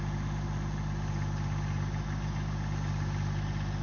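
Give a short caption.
Massey Ferguson GC1710 compact tractor's three-cylinder diesel engine running steadily as the backhoe digs.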